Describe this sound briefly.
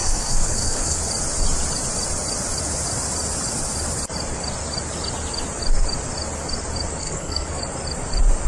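Insects chirping: a steady high-pitched drone with a quick, even pulse of chirps running through it. A few low thumps stand out now and then.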